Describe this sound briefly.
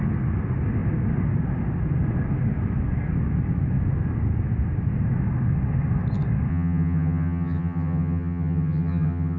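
Steady low rumble of a jet airliner flying overhead.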